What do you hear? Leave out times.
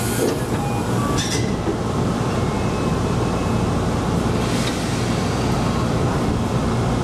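Steady rumble of a Tobu Koizumi Line local electric train.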